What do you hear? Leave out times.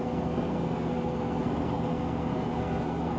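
Tri-Rail diesel locomotive idling at the platform close by: a steady, loud engine drone with a constant hum.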